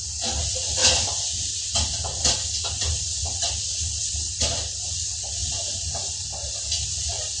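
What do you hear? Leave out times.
Chicken frying in a pan, giving a steady high sizzling hiss. Scattered clicks and scrapes of a utensil against the pan, over a low steady hum.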